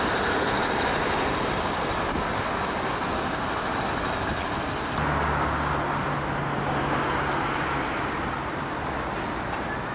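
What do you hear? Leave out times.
Outdoor city ambience of steady road traffic, a continuous rumble and hiss of passing vehicles.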